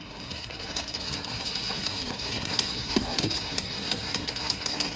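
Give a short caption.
Milling machine table being traversed slowly by hand, a faint run of small clicks and light rattle from the table feed as a dial test indicator sweeps along a parallel in the vise.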